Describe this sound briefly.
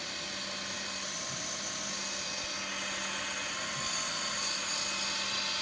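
Hercus PC200 CNC lathe starting up.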